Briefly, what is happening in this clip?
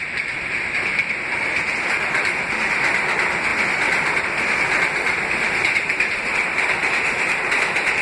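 R160A subway train running along elevated track into the station.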